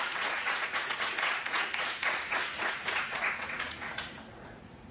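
Audience applauding, a dense patter of many hands clapping that thins out and fades away about four seconds in.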